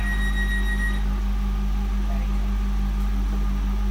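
Steady low hum and drone inside a train carriage between onboard announcements, even in level throughout.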